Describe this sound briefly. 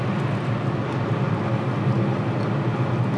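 Steady low rushing of a gas griddle's burners running on high.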